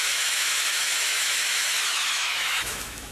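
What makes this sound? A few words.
gas torch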